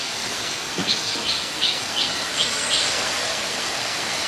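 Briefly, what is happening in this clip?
A bird chirping.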